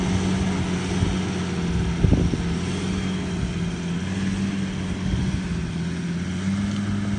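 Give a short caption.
Ford Ranger pickup's engine pulling hard in low gear as it tows a trailer loaded with a skid-steer loader through soft sand, a steady note that wavers slightly in pitch. It fades as the truck moves away.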